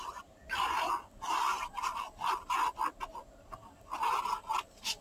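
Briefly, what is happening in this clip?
Kraft cardstock being handled, slid and rubbed with a plastic folding tool on a cutting mat.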